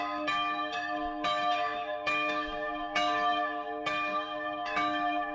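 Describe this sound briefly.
Two or more swinging church bells ringing together in a full peal, heard close up in the bell chamber. Clapper strikes follow one another without a fixed rhythm over a steady, sustained ringing.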